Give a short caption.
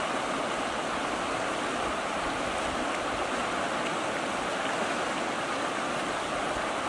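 Steady rush of river water flowing and lapping at a stony bank.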